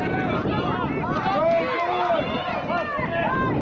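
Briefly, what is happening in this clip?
Many voices of players and spectators shouting over one another during play in a soccer match.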